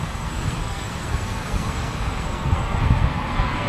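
Quadcopter with Walkera MX400 motors and props buzzing steadily in flight, with wind rumbling on the microphone.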